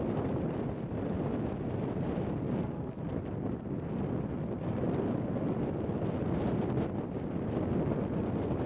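Wind buffeting the microphone in a steady, loud rush, with surf breaking on the shore underneath.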